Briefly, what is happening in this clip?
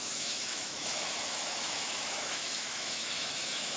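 Densin high-pressure washer jet spraying water onto steel grating: a loud, steady hiss of spray that surges and dips as the jet plays over the bars.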